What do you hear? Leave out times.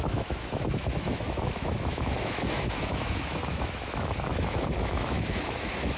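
Small surf breaking and washing up a pebble beach, heard through heavy wind buffeting on the microphone, which sets off irregular low thumps throughout.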